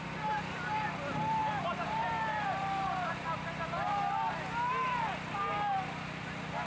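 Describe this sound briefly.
Indistinct voices of people talking across the field, too far away to make out words, over a steady low hum.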